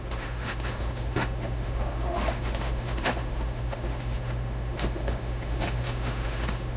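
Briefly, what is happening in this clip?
Handling noise of a leather disc being pushed into a thin plastic cup and worked with the fingers.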